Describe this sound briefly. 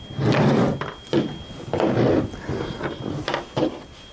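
Handling noise from a metal switching power supply and its wired power switch being moved on a tabletop.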